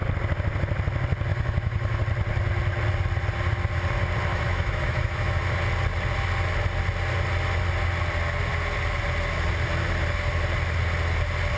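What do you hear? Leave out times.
Light aircraft's piston engine and propeller running in cruise flight, under loud wind rush over a camera mounted outside in the slipstream.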